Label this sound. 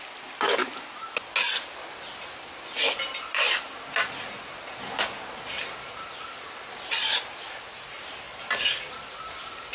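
ladle in wok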